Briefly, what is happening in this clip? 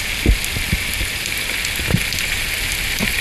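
Underwater ambience heard through a diving camera.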